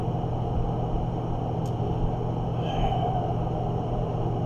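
A steady low hum over a rumbling background noise, with no speech.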